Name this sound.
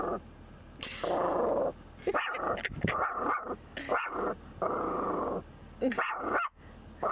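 dog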